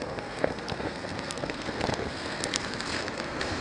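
Mountain bike tyres rolling fast over a wet, muddy dirt track, with many small clicks and spatters of mud and grit, under steady wind noise on the helmet-mounted camera's microphone.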